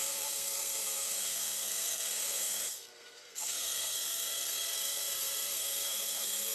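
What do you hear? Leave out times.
Cordless drill spinning a fluted rubber eraser wheel against a fibreglass boat hull, stripping off old vinyl lettering.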